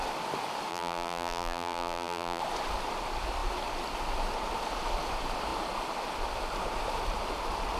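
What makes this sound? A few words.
soil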